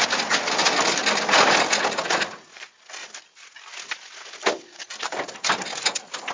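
Steel pickup cab body being scraped and shuffled across wooden floorboards: a loud, rough scraping for the first two and a half seconds, then quieter scuffs and a few knocks.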